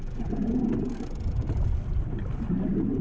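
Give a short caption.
Wind rumbling on the microphone over the boat's running motor and the wash of the sea, a dense low noise with a couple of swells.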